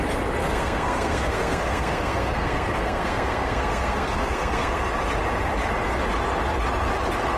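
Freight train tank cars rolling slowly past, their steel wheels clicking over the rail joints with a faint thin squeal, over a heavy low rumble of wind on the microphone.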